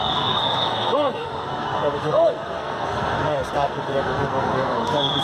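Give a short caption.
Youth basketball game sound: a basketball bouncing on the court over a steady hubbub of many voices from players and spectators across a crowded hall.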